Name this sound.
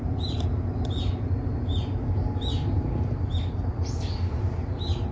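bird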